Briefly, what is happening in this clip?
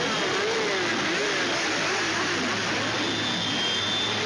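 A dense pack of motorcycles, sport bikes, tourers and scooters, riding past close by, with many engines revving up and easing off over one another.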